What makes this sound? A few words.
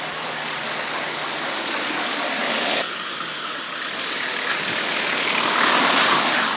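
road traffic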